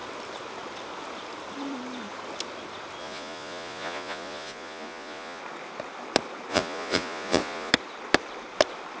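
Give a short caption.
Steady rush of a shallow stream over rocks.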